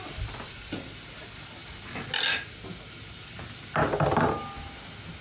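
A small ceramic bowl set down on a kitchen worktop about four seconds in: a sharp clink followed by a few quick knocks and a brief ringing. A short hiss comes about two seconds earlier.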